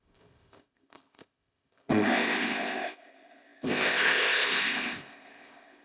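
Panasonic mixer grinder running in two short pulses with water and a drop of dishwashing gel in its stainless steel jar, to wash dust from between the blades. The first run starts about two seconds in and lasts about a second. The second starts just before four seconds and lasts about a second and a half. After each one the motor winds down, and the second fades out near the end.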